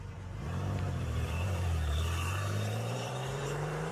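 Porsche 911 flat-six engine pulling away under throttle. The engine note rises about half a second in, sags briefly, then climbs steadily as the car accelerates off.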